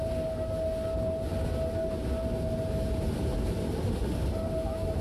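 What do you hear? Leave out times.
Two-truck Shay geared steam locomotive working hard at full throttle up a steep grade, hauling a loaded narrow-gauge passenger train, heard from aboard the train as a continuous rumble. A single steady high tone rings over it the whole time.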